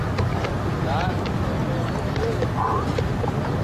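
Open-air training-pitch ambience: a steady low rumble, with short, distant calls from players and a few faint ticks of footfalls and contact.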